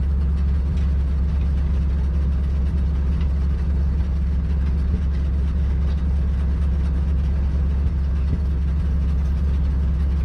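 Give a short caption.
Log truck's engine idling steadily with a low, even drone.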